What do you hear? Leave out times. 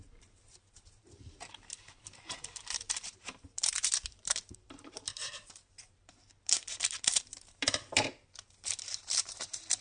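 Hockey card pack wrapper being torn open and crinkled by hand, in several irregular rustling spells.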